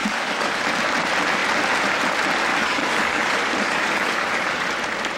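Audience applauding: a steady spread of clapping across a large crowd that fades away near the end.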